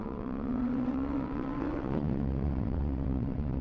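Yamaha FZ8 motorcycle's inline-four engine through its stock exhaust, accelerating with a steadily rising pitch for about two seconds. It then drops to a lower pitch and runs on steadily, under heavy wind noise on the microphone.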